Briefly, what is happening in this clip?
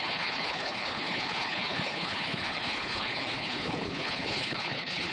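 Loud, steady rushing noise of a passenger train running at speed: wheels rolling on the rails and wind streaming past the open carriage window.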